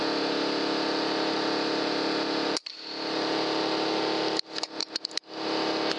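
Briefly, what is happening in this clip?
A steady mechanical hum made of several held tones, like a machine or engine running. Several times it drops out abruptly with sharp clicks and comes back at a slightly different pitch.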